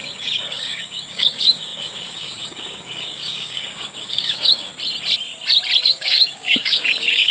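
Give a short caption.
A flock of birds calling: many short high chirps overlapping in a continuous chatter that swells and fades.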